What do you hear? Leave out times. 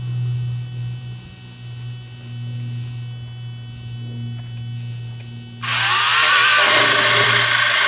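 Cordless EGO trimmer powerhead driving a Ryobi pole saw head, its chain running and cutting into a fallen branch.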